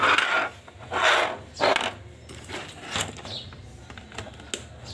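Short rustling and scraping handling noises, the three loudest in the first two seconds and fainter ones after, as papers are cleared off the workbench and a graphics card is moved about on the mat.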